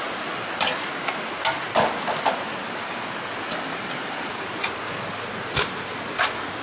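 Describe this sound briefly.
Chopping wood with a blade: a few scattered sharp strikes.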